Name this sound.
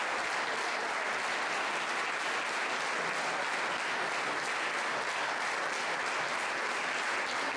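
applause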